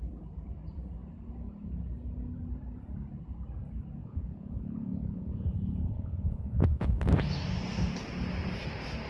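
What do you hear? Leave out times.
Low, uneven rumbling noise on the camera microphone throughout.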